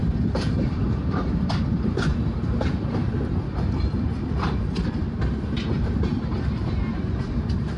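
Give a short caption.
Passenger train coaches running along the track, heard from an open doorway: a steady low rumble with irregular clacks and knocks as the wheels cross rail joints and points.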